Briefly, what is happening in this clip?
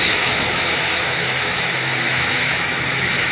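Airliner engines droning with a high whine, growing steadily louder as the aircraft comes closer.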